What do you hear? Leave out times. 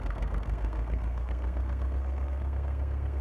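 Wind buffeting the microphone of a smartphone in free fall after dropping from an airplane.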